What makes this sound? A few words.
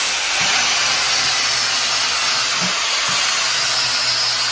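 angle grinder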